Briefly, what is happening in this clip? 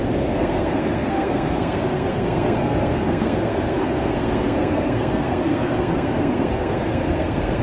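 Steady, unbroken rushing of a fast river, an even low-pitched noise that does not change.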